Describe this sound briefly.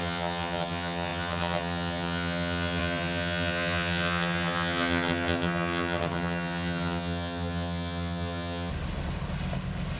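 Off-road 4x4s driving through a shallow stream crossing.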